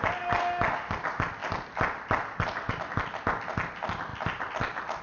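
Applause in a church: the preacher and the congregation clapping, with many quick, irregular claps.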